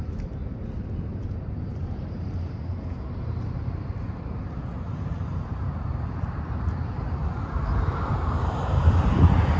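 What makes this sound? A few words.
road traffic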